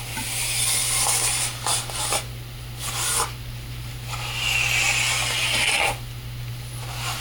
Sound effects > Human sounds and actions
Brushing Hair
Brushing through tangled hair recorded on my phone microphone the OnePlus 12R
hair, brushing, tangle, brush, brushing-hair